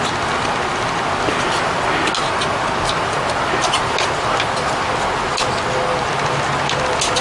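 Light clicks and taps of thin laser-cut MDF pieces being handled and fitted together, about six separate clicks over a faint steady hiss.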